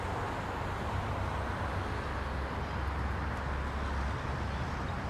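Construction-site machinery running: a steady low engine hum under a constant rushing noise that keeps an even level throughout.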